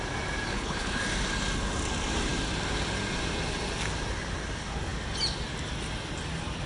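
Steady hum of city traffic, with a short high bird call about five seconds in.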